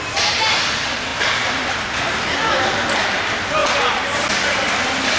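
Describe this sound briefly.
Ice hockey game play in a rink: skates scraping the ice and sticks and puck clacking, with repeated sharp hits and thuds and players' and spectators' voices.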